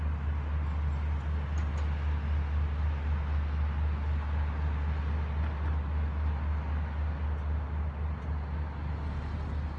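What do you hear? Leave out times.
Outdoor city ambience: a steady low rumble of distant road traffic with an even background hum, and a few faint high ticks.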